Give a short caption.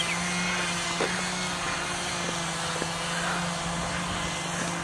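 A steady engine drone holding one pitch throughout, with a few faint high chirps and light knocks over it.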